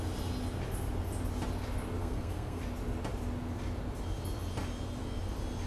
neoscenes: drippy faucet and clock
Dawes Point NSW, Australia